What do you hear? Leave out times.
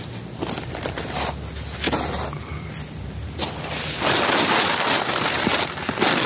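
Insects chirping in a steady, pulsing high trill.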